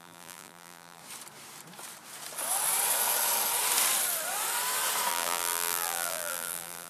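A Christmas tree being pushed through a metal funnel tree netter, its branches scraping and squealing against the cone as the netting wraps it. The sound starts a little over two seconds in, with squeals that rise and fall in pitch, and dies down near the end.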